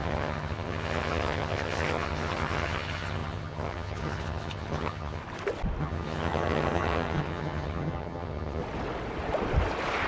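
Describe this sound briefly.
Small sea waves lapping and washing onto a pebble beach, swelling and fading several times, with wind buffeting the microphone.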